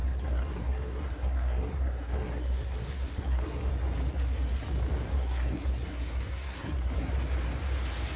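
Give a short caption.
A steady low rumble with a rough hiss over it, starting abruptly and holding at an even level without breaks.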